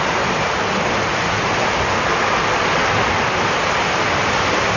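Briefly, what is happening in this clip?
Steady rushing, splashing water from a churned, aerated koi pond.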